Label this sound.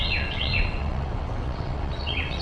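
songbird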